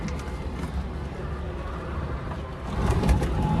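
A Trabant being push-started in reverse: a low rumble from the car rolling, growing louder about three seconds in as its two-stroke engine catches.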